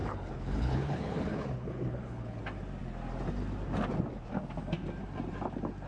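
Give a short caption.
Jeep Wrangler's engine working in low gear, its pitch rising and falling as it is throttled up and eased off while the Jeep crawls over boulders, with scattered knocks of tyres and underbody on rock.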